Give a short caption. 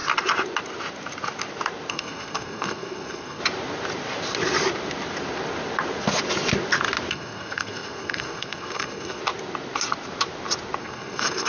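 Hard plastic pieces of a Twist Ball spherical puzzle being fitted and pressed together by hand: irregular sharp clicks and snaps, some in quick clusters, over light plastic rubbing and rattling.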